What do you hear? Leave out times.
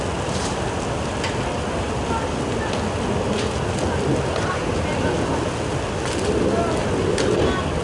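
A car burning, the fire crackling steadily with scattered sharp pops from inside the vehicle.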